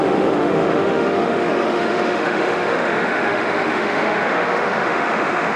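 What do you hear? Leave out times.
Several radio-controlled model trucks driving, their electric motors and gearboxes whining in tones that slowly rise and fall over a steady hiss.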